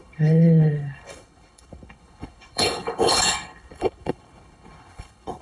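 Kitchen knife clicking and clattering against a cutting board as apples are sliced, with a cluster of louder clatters about three seconds in.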